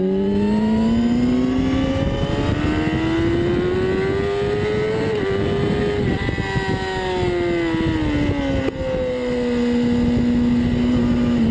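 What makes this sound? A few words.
motorcycle engine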